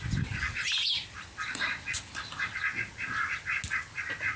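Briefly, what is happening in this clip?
Muscovy ducks calling faintly, many short calls in quick succession.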